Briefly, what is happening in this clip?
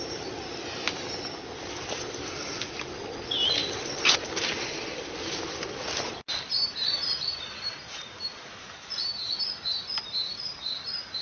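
Wild birds singing and chirping over a steady low rushing noise, with a few sharp clicks.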